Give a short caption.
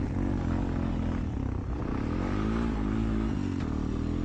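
ATV engine running under throttle while riding over snow, its pitch rising and falling as the throttle opens and closes.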